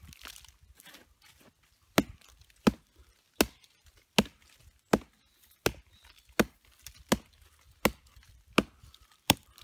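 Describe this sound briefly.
Homemade knife chopping into a dead log, a sharp woody knock with each stroke.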